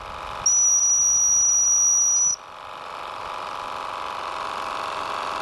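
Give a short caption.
Q series V-twin model steam engine running steadily.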